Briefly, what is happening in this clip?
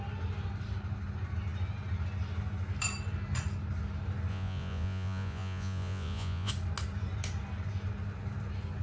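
Metal spoon and knife clinking a few sharp times against a small frying pan while quail eggs fry.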